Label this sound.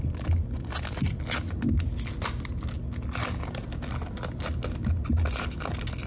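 foil wrapper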